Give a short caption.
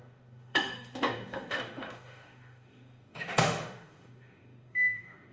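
Microwave oven being loaded and started.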